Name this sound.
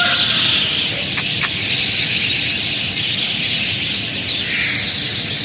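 bird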